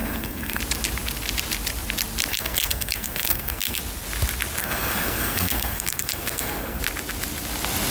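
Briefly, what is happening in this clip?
Dwarf hamster nibbling a Cheerio held in its paws.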